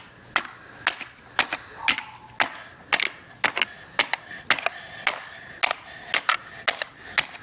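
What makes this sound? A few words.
hammer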